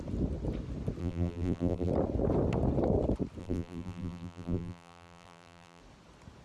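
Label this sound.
wind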